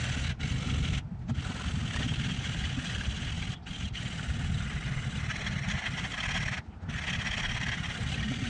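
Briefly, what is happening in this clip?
400-grit sandpaper on the steel bar of a homemade guided knife sharpener scraping along the edge of a badly rusted knife blade, set at about 20 degrees.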